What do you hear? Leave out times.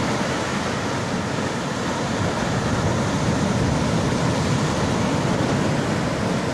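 Small sea waves breaking and foamy surf washing up a sandy beach: a steady rushing hiss that swells and eases as each set of waves comes in.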